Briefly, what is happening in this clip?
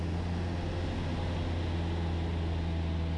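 Cessna A152 Aerobat's Lycoming O-235 four-cylinder engine and propeller droning steadily, heard inside the cabin over a hiss of airflow. The pitch of the drone shifts a little up and down as power and airspeed change through the aerobatic rolls.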